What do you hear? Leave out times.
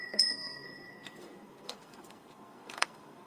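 Kitchen clatter.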